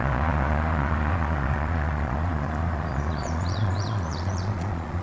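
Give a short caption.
Freight train cars rolling past on the rails: a steady low rumble.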